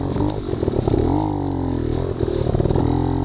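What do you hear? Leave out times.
280cc two-stroke trials bike engine being ridden, revving up and falling back again and again as the throttle is worked.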